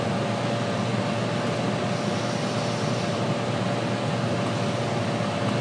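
LG microwave oven running: a steady hum with a constant mid-pitched tone, and a faint high hiss that swells briefly about two seconds in.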